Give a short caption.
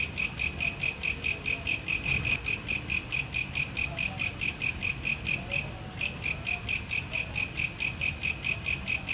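Crickets chirping at night.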